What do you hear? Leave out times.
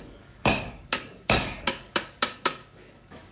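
Hand hammer striking red-hot steel at a sword's tang and guard.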